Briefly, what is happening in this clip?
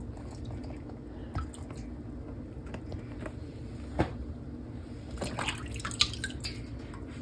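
Water dripping and splashing back into a bowl of soaking water as salted eggplant slices are squeezed out by hand.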